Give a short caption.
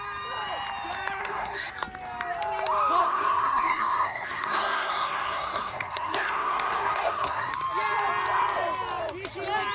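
Baseball spectators and teammates shouting and cheering, several voices calling out at once, cheering on a base hit as the batter runs the bases.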